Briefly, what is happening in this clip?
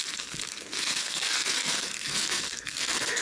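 Clear plastic gift wrap crinkling in several bursts as it is pulled open by hand.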